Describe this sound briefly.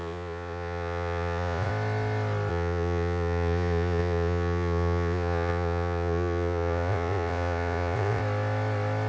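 V8 jet sprint boat engine heard from the cockpit.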